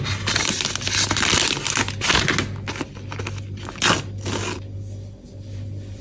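Foil coffee sachet crinkling and being torn open, followed about three and a half seconds in by a short rip of the paper drip-coffee filter bag being torn along its tear strip.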